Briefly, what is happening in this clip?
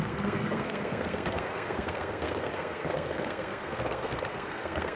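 HO scale model passenger train, a diesel locomotive hauling passenger cars, running past close by: a steady whir of the motor and wheels on the rails, with many fine clicks.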